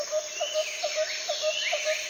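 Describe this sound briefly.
Birdsong: repeated short chirps, quick falling whistles and a fast trill.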